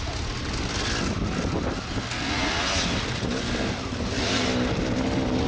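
Enduro motorcycle engines revving up and down as riders work up a rocky slope, over a steady low rumble.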